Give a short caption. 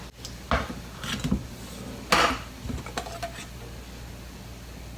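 Gelatin and cider liquid ladled from a stainless steel bowl through a small mesh strainer into plastic cups: faint dripping and trickling, broken by about five sharp knocks and clinks of the metal ladle and strainer against the bowl and cups.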